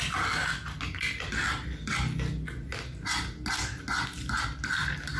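Close-up mouth sounds of chewing crisp kerupuk (Indonesian fried crackers): a series of short crunches, about two to three a second.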